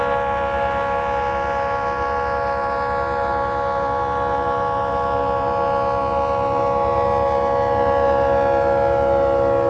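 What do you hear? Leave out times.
Florida East Coast Railway diesel locomotive's air horn sounding one long, held chord as the freight train approaches, over the low rumble of the train.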